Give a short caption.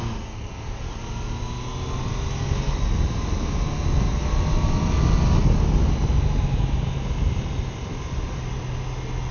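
Triumph Tiger Sport 660's three-cylinder engine under way.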